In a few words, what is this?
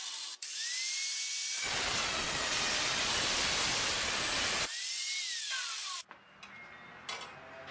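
angle grinder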